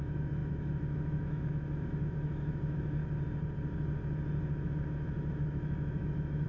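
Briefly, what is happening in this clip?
Diamond HK36 Dimona motor glider's piston engine and propeller running steadily, heard from inside the cockpit, with an even, unchanging drone.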